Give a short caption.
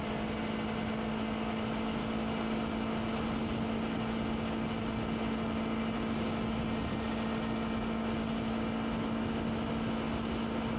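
2020 Honda CBR250RR's parallel-twin engine running at a steady pitch while cruising at about 100 km/h, under a constant rush of wind and road noise.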